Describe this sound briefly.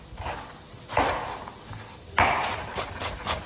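Chef's knife dicing an onion on a cutting board.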